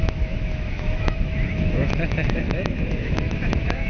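Wind rumbling on the microphone over a steady, distant single-note hum from the engine of a radio-controlled model airplane flying overhead, with scattered sharp clicks.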